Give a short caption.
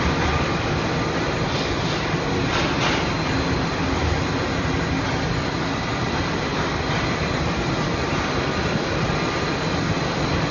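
Steady whir and hum of a running textile tenter frame (a 'ram') and its fans.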